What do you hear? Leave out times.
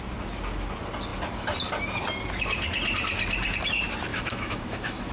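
Boxer puppy running on grass with quick, faint breaths and soft patter.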